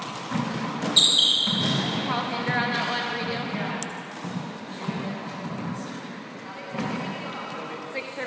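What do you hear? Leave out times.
A handball hitting the walls and hardwood floor of an enclosed court, with thuds echoing in the room, amid talking. A few short, high sneaker squeaks on the wooden floor.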